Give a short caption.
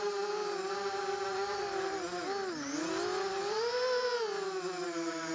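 Racing quadcopter's four T-Motor MN2206 brushless motors spinning DAL 5045 bullnose propellers, heard from the craft's onboard camera: a continuous whine whose pitch rises and falls with the throttle.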